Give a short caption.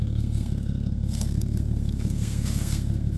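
An engine idling steadily.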